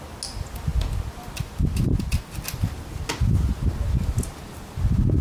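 Engine oil glugging out of a plastic bottle into an engine's oil filler, in three low gurgling swells about one and a half, three, and four and a half seconds in, with a few light clicks.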